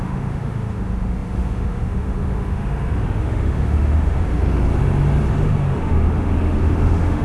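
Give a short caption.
Car driving: a low engine hum under tyre and road noise, growing gradually louder through the stretch.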